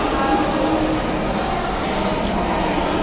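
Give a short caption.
Steady background murmur of a busy indoor public space, with faint distant voices.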